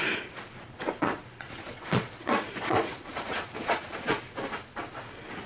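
A dog scuffling over a fabric dog bed on a tile floor: a string of irregular soft taps and rustles that thins out near the end.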